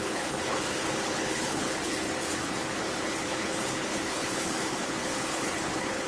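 Steady machine hum of a ramen shop's kitchen: several held tones over an even hiss, with a few faint light clicks.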